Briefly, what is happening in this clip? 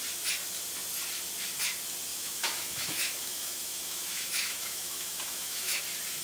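Pipeline milking system running: a steady hiss and hum of the vacuum line.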